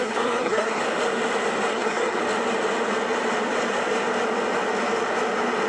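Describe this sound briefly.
Rack-railway steam locomotive climbing a steep grade as it approaches, its working noise steady and even.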